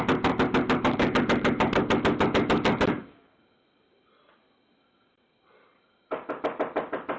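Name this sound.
knocking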